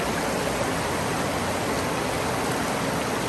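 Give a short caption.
Creek water running steadily, an even rushing with no breaks.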